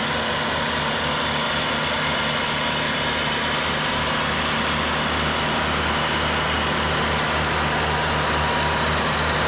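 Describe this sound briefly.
Tractor diesel engine running steadily while it drives and pulls a Verti-Quake sand slitter through turf, with a continuous mechanical noise from the implement over the engine.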